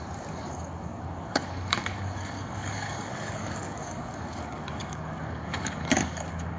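Sharp clacks of skateboard and scooter wheels and decks striking a concrete skatepark: two about one and a half seconds in and a quick cluster near the end, over a steady low hum.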